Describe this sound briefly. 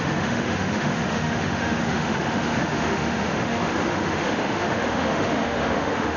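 Kubota DC70 rice combine harvester, fitted with a larger engine taken from a 100-series machine, running steadily under load as it cuts and threshes rice: a constant engine drone mixed with the clatter of the cutter and threshing drum.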